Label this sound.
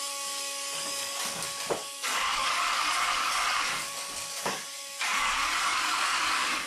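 fuel pump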